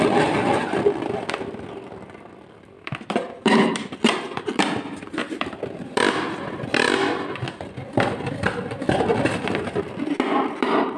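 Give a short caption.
Fingers handling a rubber balloon: irregular taps, knocks and rubbery scrapes.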